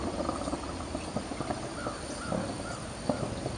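A bird calling outdoors in a quick series of short, arched notes through the second half, over a faint steady trilling of insects.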